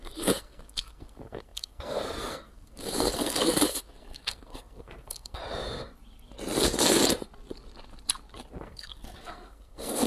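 A person slurping wide noodles out of broth, with several long slurps and wet chewing between them.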